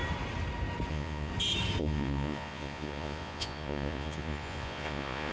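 Deep, steady rumble of a Boeing 777-200ER's twin GE90 jet engines at climb power as the airliner departs overhead, with a brief knock about two seconds in.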